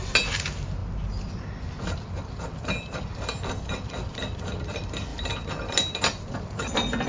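Light metallic clinks and taps of a steel spring compressor's hooks and threaded rods being fitted onto a coil spring, with a couple of louder knocks about six seconds in.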